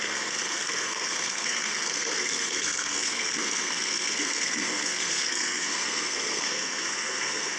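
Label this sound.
pouring water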